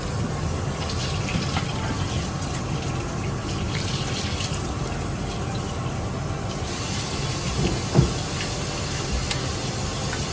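Tap water running steadily into a kitchen sink, with a couple of light knocks as the shrimp are handled.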